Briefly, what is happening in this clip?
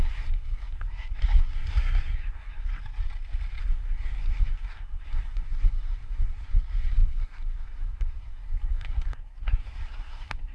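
Skis hissing and scraping over snow during a steep descent, under heavy, gusty wind rumble on the camera's microphone, with occasional short clicks.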